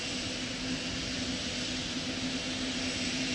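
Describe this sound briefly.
Steady launch-pad ambience: an even hiss that slowly grows louder, with a low steady hum underneath.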